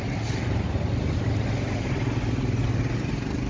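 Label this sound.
engine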